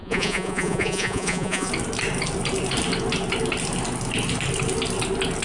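Water running and splashing over a wet parakeet and its wire cage during a bath, with many quick patters of droplets. It starts after a brief gap at the very start.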